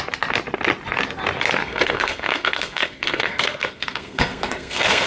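Foil-and-plastic pouch of Temptations cat treats crinkling as it is squeezed and worked in the hands close to the microphone. It makes a rapid, irregular crackle throughout and a longer rustle near the end.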